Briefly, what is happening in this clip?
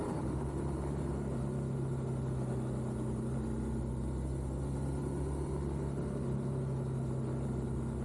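BMW R1200GS motorcycle's boxer-twin engine running under way.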